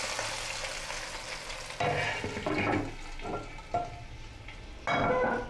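Hot tarka oil with garlic, ginger and chillies poured from a frying pan onto cooked mustard greens, sizzling hardest at the start and dying down over a couple of seconds. Then a string of clanks and knocks from the pan and glass pot lid, the loudest one ringing briefly near the end.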